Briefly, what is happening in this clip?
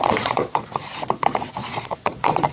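Plastic fuel filler cap of an Opel Vectra being gripped, turned and unscrewed by hand. Irregular clicks, rattles and scrapes come in stops and starts for most of the time.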